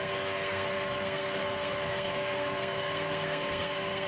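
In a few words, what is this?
electrical hum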